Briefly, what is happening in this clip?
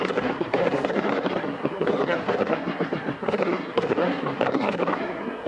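Fireworks display: a dense, continuous run of bangs and crackles from shells bursting in the sky, easing briefly now and then.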